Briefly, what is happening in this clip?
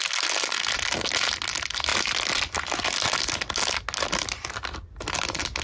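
Toy packaging and a pink foil blind bag being handled and opened by hand.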